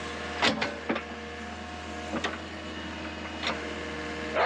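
Excavator engine running with a steady hum while its steel bucket digs into the soil, with five sharp clanks and scrapes spread across the few seconds.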